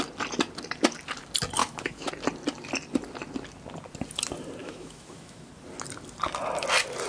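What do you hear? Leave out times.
Close-miked mouth sounds of a person eating: wet chewing of malatang.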